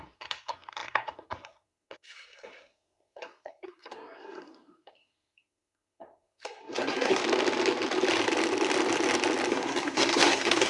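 Vitamix blender motor starting about seven seconds in and running steadily at high speed, blending chopped gummy candy with kombucha; this is the loudest sound. Before it, a quick run of knife taps chopping on a cutting board, then liquid ladled into the blender jar.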